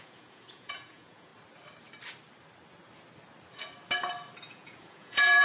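Scattered metal clinks of a lug wrench and steel pipe extension working on a truck's wheel nuts. Near the end a much louder sustained ringing tone with several steady pitches sounds for about a second.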